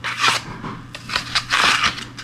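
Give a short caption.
Small cardboard bulb box and its foam insert being handled: irregular rustling and scraping as the insert is slid into the box and the box closed.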